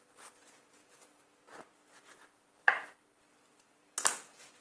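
Cloth kitchen towel rustling and swishing as it is handled and laid over balls of bread dough on a metal tray, with a few short soft brushes; the loudest come about three seconds in and just after four seconds. A faint steady hum lies underneath.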